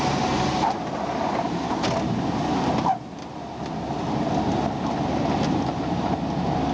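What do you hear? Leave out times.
Cockpit noise of an Aeroprakt Foxbat A22 microlight on its landing: steady engine and airflow noise.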